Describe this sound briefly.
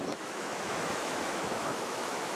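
Rough storm surf breaking on the beach and groyne, mixed with strong wind buffeting the microphone.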